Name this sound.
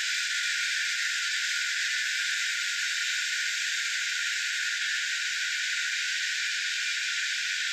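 hiss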